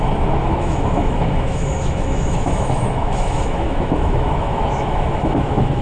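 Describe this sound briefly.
Enshu Railway 1000 series electric train running, heard from inside the car.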